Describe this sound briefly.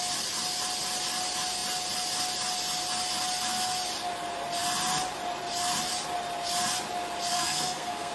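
Vacuum cleaner running with a steady high whine over its suction noise, its hose nozzle being drawn over a cat's fur.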